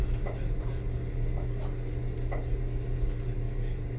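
Gornergrat Bahn electric rack railcar running, heard from the driver's cab: a steady low hum with short, faint creaks and squeaks every so often.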